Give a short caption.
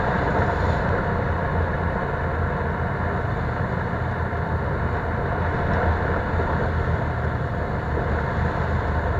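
Polaris Sportsman 570 ATV's single-cylinder engine running steadily at trail speed, heard on board, with the tyres rolling over a dirt trail.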